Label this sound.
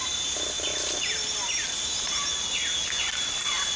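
songbirds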